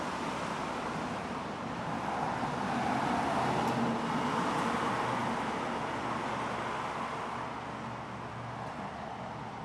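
A motor vehicle passing by, its engine and tyre noise swelling to a peak about three and a half seconds in and then slowly fading away.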